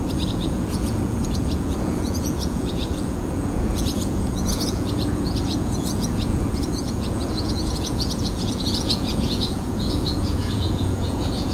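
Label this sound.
birds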